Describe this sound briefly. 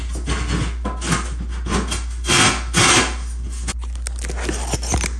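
A 12-foot straight edge being set down and slid into place on GoBoard tile backer board: light knocks and rubbing.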